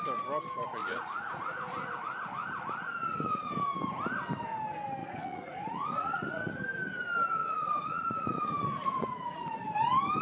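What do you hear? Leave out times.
Sirens on several fire and rescue vehicles sounding at once, overlapping slow rising-and-falling wails with stretches of fast yelp.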